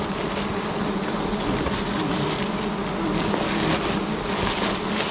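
A large swarm of honeybees buzzing in a steady, unbroken hum around their wild nest, stirred up by the comb being cut from it.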